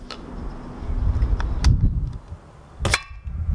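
A .22 air rifle pellet striking the stone and metal target stand about three seconds in: one sharp crack with a short ringing after it, louder than a few faint clicks earlier, over a low rumble.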